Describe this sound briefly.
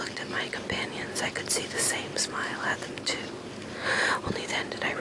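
A person whispering, reading a book passage aloud in a steady, breathy voice with sharp hissing 's' sounds.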